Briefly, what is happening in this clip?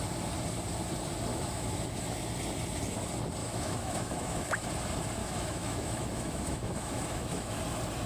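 Tractor-driven groundnut thresher running steadily while threshing, its drum and blower churning through plants over the tractor's engine. The result is a continuous loud mechanical din with a low hum and a thin high whine.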